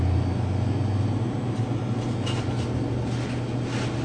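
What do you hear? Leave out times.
Steady low mechanical hum of room machinery, such as ventilation or a refrigerated cooler, with a few faint clicks and knocks.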